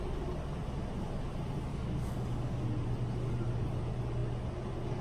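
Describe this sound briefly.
Steady low hum with a soft even hiss: the room tone of a prayer hall with its fans and ventilation running.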